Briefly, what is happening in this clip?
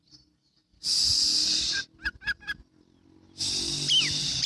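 Oriental magpie-robin (kacer) singing in short, sharp whistled phrases and chirps, some gliding in pitch, with pauses between them.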